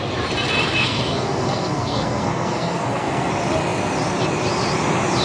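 Steady road traffic noise: a continuous hum of motor vehicles on a busy street, with no single vehicle standing out.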